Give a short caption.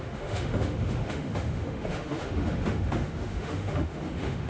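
Passenger train's open-air coach rolling along the track: a steady wheel rumble with scattered clicks and clacks over the rails, as the car crosses a steel truss bridge.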